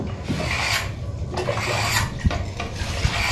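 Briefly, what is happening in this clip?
Gritty scraping and rubbing of sand-cement mortar being worked in behind a granite stair riser.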